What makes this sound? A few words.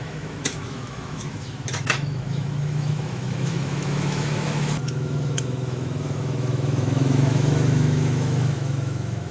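mechanical drone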